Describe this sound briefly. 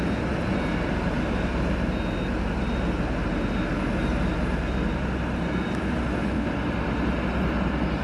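Diesel engines of a Hino Dutro dump truck and a Kobelco SK200 excavator running steadily as the truck is driven and loaded with soil.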